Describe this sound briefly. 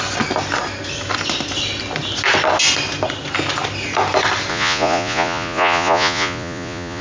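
A utensil stirring dry flour coating in a plastic tub: irregular sharp clicks and scrapes of the utensil and the tub against the plastic and the countertop.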